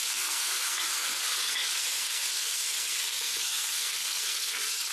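Onions and freshly added sliced tomatoes sizzling steadily in the rendered fat of smoked pork in a stainless steel pot, stirred with a wooden spoon that gives a few light knocks against the pot.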